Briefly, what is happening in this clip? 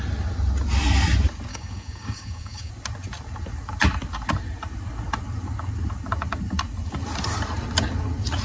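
Hands fitting a replacement plastic ignition switch assembly onto a 2005 Chrysler 300's steering column: faint handling rustle with a few sharp plastic clicks.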